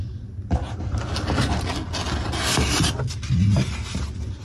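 Rustling and rubbing of packing wrap and cardboard as hands shift wrapped items inside a shipping box, with irregular small crinkles and a louder rustle about three seconds in.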